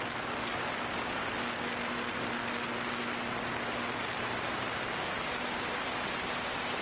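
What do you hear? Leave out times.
Rush of airflow over a camera mounted on a ParkZone T-28 Trojan RC plane in flight, with the steady hum of its electric motor and propeller.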